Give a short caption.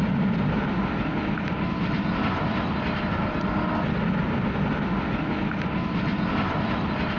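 YDM4 metre-gauge diesel locomotive sounding a multi-tone horn as it comes up.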